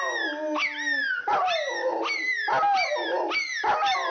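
A Rottweiler and a Pomeranian howling together: a quick run of short, overlapping howls and yelps, each falling in pitch, about two a second.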